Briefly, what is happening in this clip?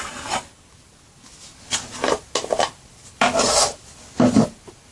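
Small objects being handled below the frame, making a run of short scrapes and rubs with a few sharp knocks.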